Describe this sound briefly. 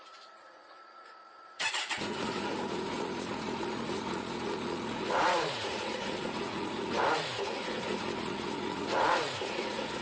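Kawasaki 1400GTR Concours inline-four, fitted with Vance & Hines CS One slip-on exhaust, starting after a brief steady whine and settling to idle.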